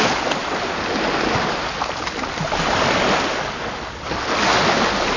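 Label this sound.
waves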